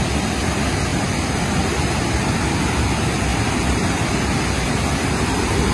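Waterfall pouring into a shallow plunge pool: a steady, full rush of falling water.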